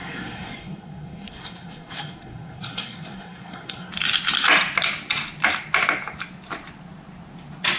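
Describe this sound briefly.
Small steel parts clinking and rattling in short, scattered bursts: the spring screws being handled and fitted into the pressure plate of a Ducati wet clutch. A faint low hum runs underneath.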